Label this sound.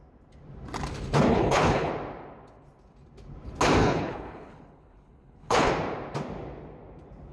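gunshot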